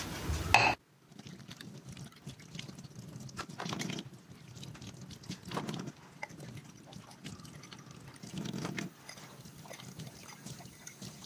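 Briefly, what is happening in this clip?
Dishes being washed by hand at a stainless steel sink: plates, a mug and a spoon clinking and knocking, with sponge scrubbing and tap water.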